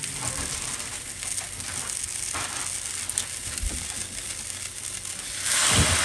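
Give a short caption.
Sausages sizzling in a frying pan, a steady hiss with small crackles.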